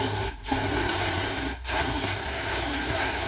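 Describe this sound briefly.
Power drill running with a steady whine as a wood bit bores the faucet hole through a 2x6 butcher-block countertop.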